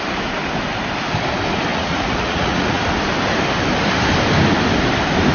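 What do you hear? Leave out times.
Small sea waves breaking and washing up a sandy beach.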